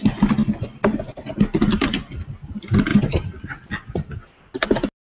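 Computer keyboard typing in irregular clattering runs of keystrokes, cutting off to dead silence about five seconds in.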